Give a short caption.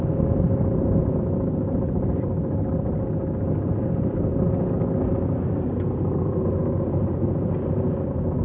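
Steady low rumble of a sailing yacht under way at sea, with water rushing along the hull and a faint steady hum running through it.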